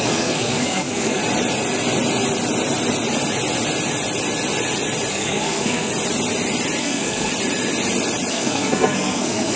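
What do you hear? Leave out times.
Industrial washing and drying machine for acrylic boards running: a steady rushing hiss of water spray jets playing over its brush rollers.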